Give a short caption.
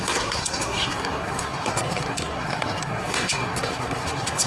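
Tennis court sounds: irregular sharp knocks and clicks of a ball being hit or bounced and of footsteps, over a steady low hum.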